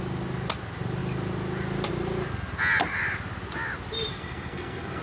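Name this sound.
crow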